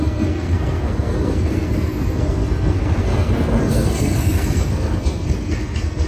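Coal hopper cars of a freight train rolling past, a steady noise of steel wheels on rail with clicks over the rail joints. A brief high-pitched wheel squeal comes a little past the middle.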